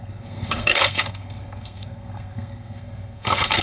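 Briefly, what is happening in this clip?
Paper mask lifted off a card and set aside, with craft tools handled on a cutting mat.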